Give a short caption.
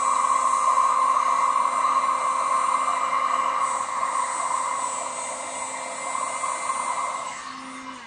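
Handheld electric heat gun running steadily, blowing hot air with an even hum, heating routed foam to smooth its rough surface.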